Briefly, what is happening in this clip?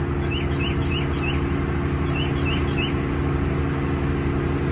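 An engine runs steadily, a low drone holding one pitch.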